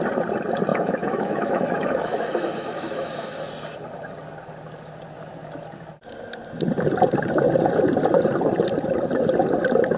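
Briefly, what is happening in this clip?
Scuba diver breathing through a demand regulator, heard underwater.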